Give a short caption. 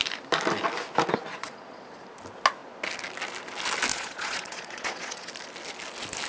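Packaging being handled, crinkling and rustling in irregular bursts.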